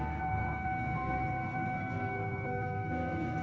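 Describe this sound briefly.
Electric commuter train of Jakarta's KRL Commuter Line passing close over a level crossing: a steady rumble of wheels on the rails, with a high steady tone held throughout and shorter tones at shifting pitches coming and going.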